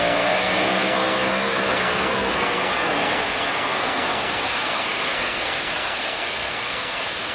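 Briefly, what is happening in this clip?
Supercharged engine of a two-wheel-drive pulling truck at full throttle under the load of a weight-transfer sled.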